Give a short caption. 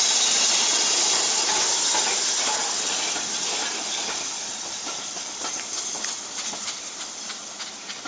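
BR Standard Class 4 steam locomotive running into the station.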